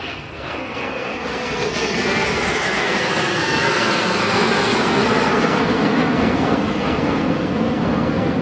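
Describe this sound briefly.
Display jet flying past.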